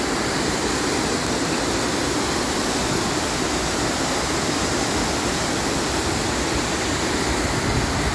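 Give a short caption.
Steady roar of a large waterfall and rapids on the Una river, white water pouring into a churning plunge pool.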